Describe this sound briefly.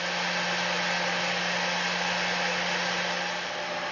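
Heat gun blowing hot air steadily onto a refrigerator's frosted evaporator coils to thaw the ice, a constant fan rush with a low hum under it.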